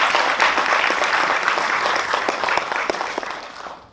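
Audience applauding at the end of a spoken-word performance: dense clapping that thins out and fades away about three to four seconds in.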